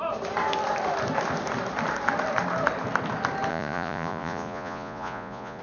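Spectators applauding with shouts and calls, breaking out suddenly just after the start and slowly dying down.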